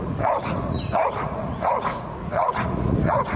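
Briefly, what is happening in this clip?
A young Belgian Malinois barking at a decoy in a bite suit while guarding him in protection work.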